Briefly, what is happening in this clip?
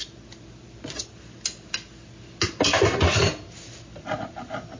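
Dishes and kitchen utensils being handled on a counter: scattered knocks and clicks.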